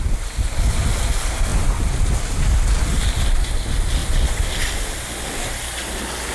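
Garden hose spray nozzle jetting water onto freshly cleaned fish on a cutting board: a steady rushing spray and splashing with a heavy low rumble, easing off about five seconds in and picking up again near the end.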